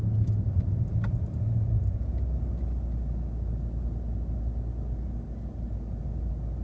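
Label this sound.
car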